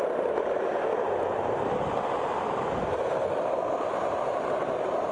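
Skateboard wheels rolling steadily over an asphalt path, a constant rumbling noise without breaks.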